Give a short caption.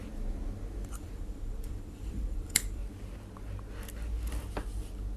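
Small handling sounds from working crochet thread and a beaded bracelet: a few sharp clicks.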